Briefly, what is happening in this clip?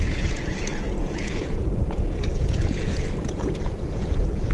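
Steady low rumble of wind buffeting the camera's microphone, with a few faint clicks and knocks.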